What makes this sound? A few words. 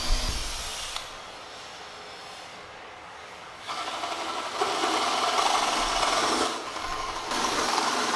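power tool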